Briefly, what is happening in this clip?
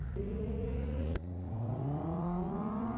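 Several superbike engines revved in quick, overlapping throttle blips, each rising and falling in pitch.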